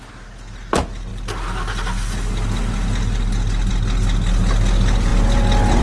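Car engine starting with a sharp click about half a second in, then a low, steady rumble that grows gradually louder.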